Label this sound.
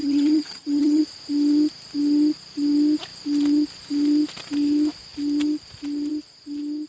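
quail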